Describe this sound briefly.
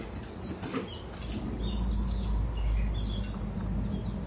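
Light metallic clicks and clinks of a folding stainless-steel fire pit being put together: its thin rod legs slid out and fitted into the frame, and the thin fire-stained steel pan handled and set onto it.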